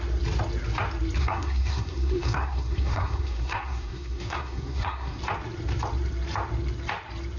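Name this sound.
kitchen utensil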